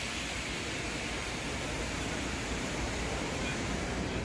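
Machinery exhibition hall noise: a steady hiss over a constant low hum, with the hiss cutting off near the end.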